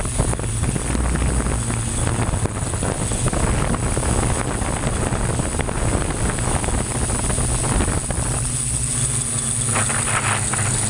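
Multirotor's electric motors spinning 15x5.5 propellers in flight, heard from an onboard camera: a steady drone with a high whine, with wind buffeting the microphone.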